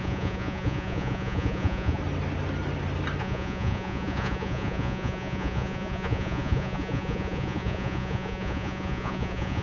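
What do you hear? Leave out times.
Diesel semi-truck engine idling steadily, with a few faint clicks.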